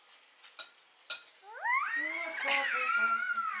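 Cutlets sizzling faintly in a frying pan, with a few light clicks. About halfway through, a toddler lets out a high-pitched squeal that rises and is held for about two seconds, the loudest sound here.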